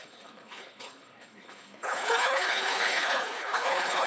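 A 70 mm ten-blade electric ducted fan with a 2600 kV motor, in a foam-board RC jet, starts up abruptly about halfway through and runs with a loud whine. Its pitch swells and dips with the throttle. Before it starts there are only a few faint handling knocks.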